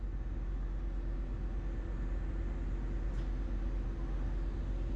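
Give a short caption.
Apron bus standing with its engine running, heard from inside the cabin: a steady low rumble with a constant hum.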